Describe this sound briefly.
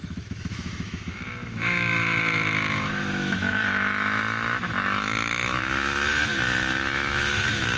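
Yamaha sport quad's engine under way, first at low revs.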